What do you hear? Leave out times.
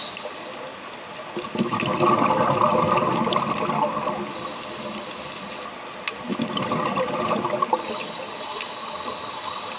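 Scuba diver breathing through a regulator, recorded underwater.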